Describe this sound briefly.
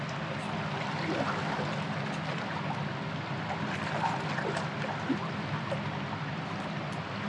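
River water running steadily, an even rushing noise.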